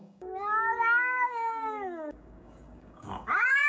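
Two long cat meows. The first lasts about two seconds and glides up and back down. After a short pause a second, louder, drawn-out meow rises sharply and is held.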